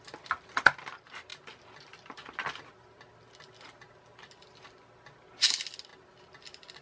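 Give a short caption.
Small plastic and metal parts clicking and rattling as they are picked up and handled over a plastic tub of odds and ends.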